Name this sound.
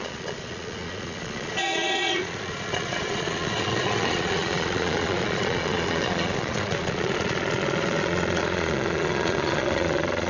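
railway motor car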